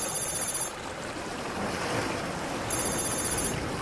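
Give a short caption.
Shallow creek water rushing and rippling over stones where it runs into the lake, a steady dense splashing.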